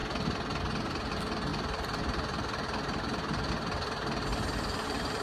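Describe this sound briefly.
Diesel engine of a Mercedes-Benz tow truck idling steadily.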